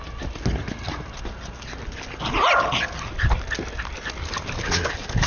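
Jack Russell terrier giving a single bark about two and a half seconds in, the loudest sound here, with scattered light taps and clicks around it.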